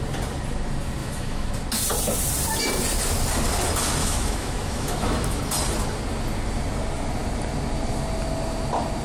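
Siemens C651 train's saloon doors sliding open about two seconds in: a noisy rush and rattle lasting about two seconds, followed by a few sharp knocks. A steady low rumble from the stopped train runs underneath.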